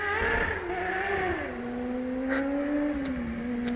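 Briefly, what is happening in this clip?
A vehicle engine running.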